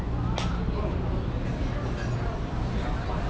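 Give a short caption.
Urban alley ambience: indistinct voices of people around, over a steady low background rumble.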